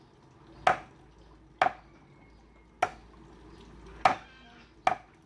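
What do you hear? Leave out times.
Meat cleaver chopping duck into pieces on a wooden chopping block.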